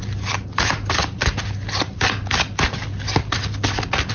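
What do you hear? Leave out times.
Albano-Waite tarot deck shuffled overhand between the hands: a continuous run of quick, irregular card snaps and slides.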